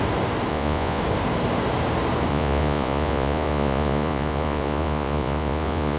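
A steady rushing noise with a faint low hum underneath, even throughout.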